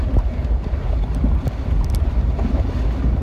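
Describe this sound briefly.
Off-road vehicle driving slowly over a rutted dirt trail, heard from inside: a steady low rumble of engine and tyres, with scattered knocks and rattles as it bumps through the ruts.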